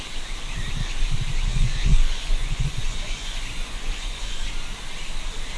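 Outdoor ambience of birds and insects calling in the surrounding trees as a steady high haze, with a few low, soft thuds of footsteps between about a half and two and a half seconds in.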